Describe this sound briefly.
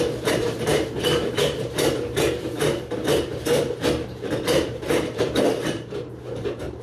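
Handheld drum auger being cranked while its steel snake cable is fed down a bathtub overflow drain.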